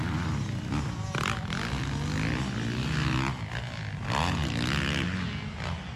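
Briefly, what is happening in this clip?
Dirt bike engine revving up and down as it is ridden around a motocross track, its pitch climbing and dropping again and again through the throttle and gear changes.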